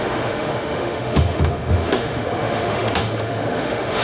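Steady background hubbub of an indoor exhibition hall with distant voices. A few short clicks and a couple of low thuds fall in the middle.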